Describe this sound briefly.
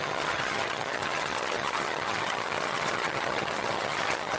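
Strings of firecrackers going off in a dense, continuous crackle of rapid pops without a break.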